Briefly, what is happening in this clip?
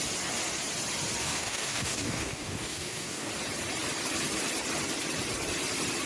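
Tropical cyclone wind and heavy rain: a loud, steady rush with a low, surging rumble from the gusts.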